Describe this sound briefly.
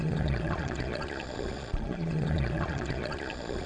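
Scuba breathing through a regulator recorded underwater.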